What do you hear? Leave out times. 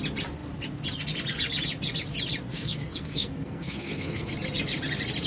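Brown-throated sunbirds (sogok ontong) calling.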